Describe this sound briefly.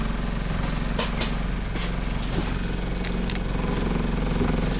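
Double-decker bus engine idling steadily while the bus stands, heard from inside on the upper deck, with occasional clicks and rattles.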